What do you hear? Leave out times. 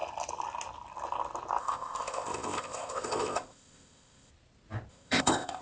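Hot tea poured into a ceramic mug, the sound of the stream rising in pitch as the mug fills. After a short pause, a metal spoon stirs the tea, clinking repeatedly against the inside of the mug.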